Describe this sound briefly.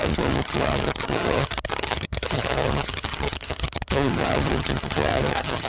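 An indistinct voice over a steady low hum.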